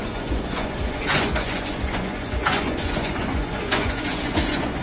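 Xerox AltaLink C8055 copier and its finisher running a copy job to be hole-punched and double-stapled: a steady mechanical running with a low pulsing, broken by sharp clacks about every 1.3 seconds from the paper handling and finishing.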